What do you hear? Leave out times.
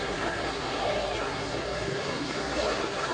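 A fire hose spraying water onto a burning car over the steady drone of a running fire engine, with men's voices talking at times.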